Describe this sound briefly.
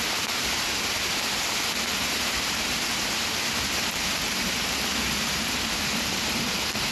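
Heavy rain falling in a steady hiss, with scattered sharp taps.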